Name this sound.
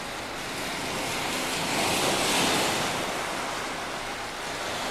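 ocean waves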